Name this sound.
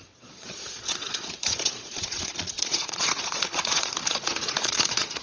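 trading cards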